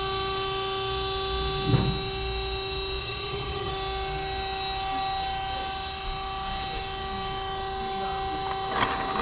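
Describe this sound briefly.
Peerless VB-1820XL vertical band saw running under its three-phase motor, a steady hum and whine held at one pitch.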